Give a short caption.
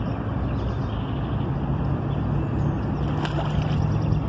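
Steady outdoor noise of river water and wind.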